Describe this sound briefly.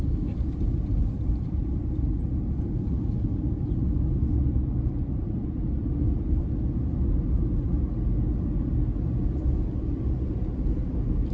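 Steady low rumble of a car driving, heard from inside the cabin: engine and tyre road noise.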